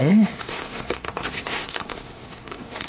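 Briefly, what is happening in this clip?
Scissors cutting thin clear laminating film, the plastic sheet crinkling and crackling in many quick, irregular snips as it is cut and handled.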